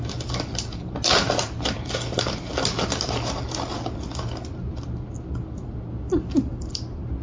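Plastic candy pouch crinkling and rustling as hands reach in and take out pieces of freeze-dried gummy candy, with a sharp crackle about one and a half seconds in, then quieter handling.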